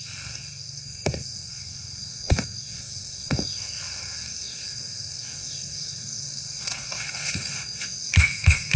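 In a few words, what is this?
machete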